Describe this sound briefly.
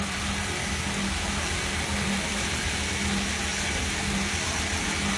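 Computerized lockstitch pattern sewing machine stitching a patch pattern over a hole in denim jeans, running steadily, over the constant hum of other machinery on a garment factory floor.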